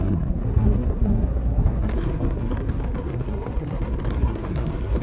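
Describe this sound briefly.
Wind buffeting the microphone on a big-block Chevy–powered jet boat running at speed, with the engine and rushing water beneath as a steady low rumble that swells now and then.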